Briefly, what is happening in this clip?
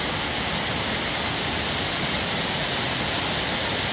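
Rain-swollen creek rushing down a rocky channel in a steady whitewater cascade, running far higher than normal after rain and snow.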